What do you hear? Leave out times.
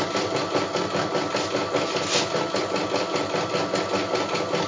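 CNY E960 computerised embroidery machine stitching a design: rapid, even needle strokes over the steady whine of its motors.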